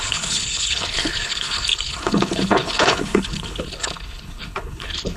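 Small waves lapping against the hull of an inflatable boat at rest on calm water, with a few soft knocks.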